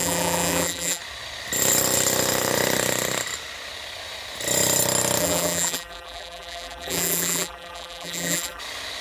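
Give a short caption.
Bosch GSH 11E electric demolition hammer chiselling into a concrete driveway slab.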